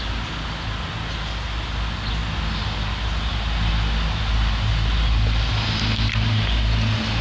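An engine running steadily at low speed, a little louder midway, with one short, sharp high squeak about six seconds in.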